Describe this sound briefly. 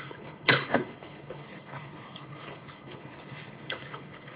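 Metal spoon and wooden chopsticks clicking and scraping against a ceramic bowl of spicy instant noodles while they are eaten, with scattered chewing.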